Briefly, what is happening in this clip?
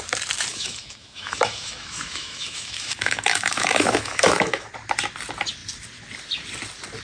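Gloved hands scooping potting soil out of a plastic soil bag and pressing it into a plastic planter box.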